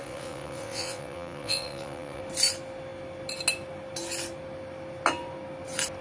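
Crushed dried fenugreek leaves scooped by hand from a cast-iron kadhai into a glass jar: a series of short scrapes and rustles, about one a second, with light clinks of glass against the pan. A faint steady hum runs underneath.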